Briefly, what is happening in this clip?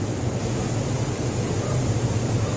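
Steady low drone with an even hiss from a ship's machinery and ventilation.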